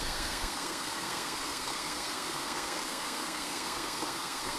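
Small creek waterfall spilling into a pool: a steady rush of water, with a low rumble on the microphone in the first second or so.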